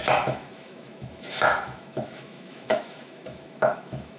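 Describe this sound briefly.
Kitchen knife slicing Korean radish on a cutting board.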